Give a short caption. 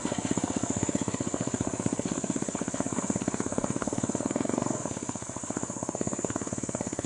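Dual-sport motorcycle engine running as the bike rides through a shallow stream, water splashing.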